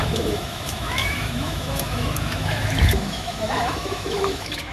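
Birds calling in the background, including short low coo-like notes, over scattered light clicks and a dull knock about three seconds in.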